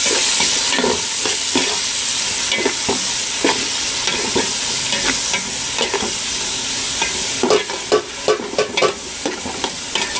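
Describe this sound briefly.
Shallots, onions and green chillies frying in hot oil in a metal pot with a steady sizzle, while a spoon scrapes and knocks against the pot as they are stirred.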